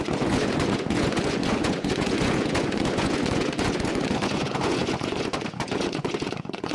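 A firing line of unsuppressed 5.56 mm service rifles, M4 carbines and M27s, shooting at once: a dense crackle of overlapping shots that thins to a few scattered shots near the end.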